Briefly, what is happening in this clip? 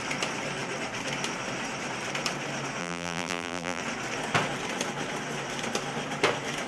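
Printing and book-binding machines running.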